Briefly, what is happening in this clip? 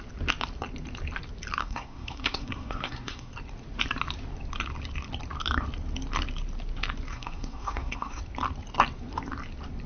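Close-miked chewing of fried tteok (deep-fried Korean rice cakes): a steady run of small crunching clicks.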